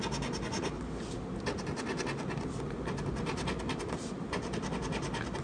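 A plastic scratcher scraping the coating off a paper scratch-off lottery ticket in rapid, steady back-and-forth strokes, uncovering the play spots.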